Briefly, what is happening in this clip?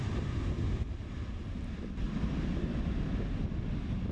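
Boeing 767-300 freighter's twin turbofan engines at takeoff power as it lifts off and climbs out.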